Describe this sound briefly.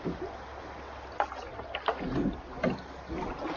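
Canoe running a shallow riffle: a steady rush of moving water with irregular splashes and slaps of choppy water against the hull.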